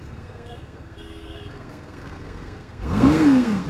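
BMW G310RR's single-cylinder engine idling, then one throttle blip about three seconds in that rises and falls in pitch before cutting off suddenly.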